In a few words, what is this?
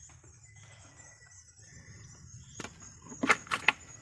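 plastic container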